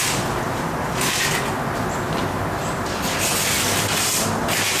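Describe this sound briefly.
Cardboard box and packing sheets scraping and rustling in repeated bursts as an upholstered headboard is worked loose and lifted up out of its box.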